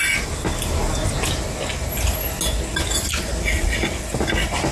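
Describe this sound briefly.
Cutlery clinking against plates while eating: a few scattered, sharp clinks.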